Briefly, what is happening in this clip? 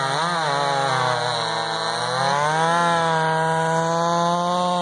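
Gas chainsaw cutting through large logs at high revs, its engine pitch dipping and recovering as the chain loads up in the wood.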